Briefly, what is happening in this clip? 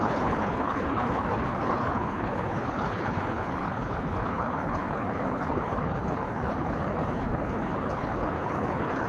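City road traffic: a steady hiss of tyres and engines.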